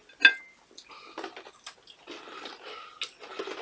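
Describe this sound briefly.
Chewing and crunching of crisp Chips Ahoy chocolate chip cookies.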